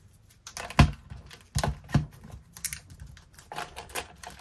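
Irregular plastic clicks and knocks of a LiPo battery pack being pushed and turned against a small RC car's plastic chassis as it is tried for fit. The sharpest knock comes about a second in, with a few more scattered clicks after it.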